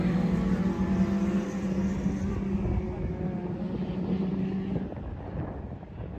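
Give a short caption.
Engines of several small hatchback Junior Rods race cars running hard in a pack around a short oval, a steady multi-engine drone.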